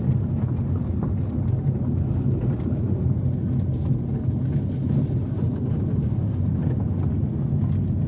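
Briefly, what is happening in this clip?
A car driving slowly on a gravel road, heard from inside the cabin: a steady low rumble of engine and tyres.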